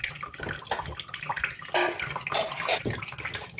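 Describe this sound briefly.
Tap water running from a hose into a stainless steel kitchen sink.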